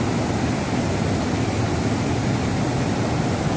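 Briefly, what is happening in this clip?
Overflowing lake water pouring and rushing in a steady roar.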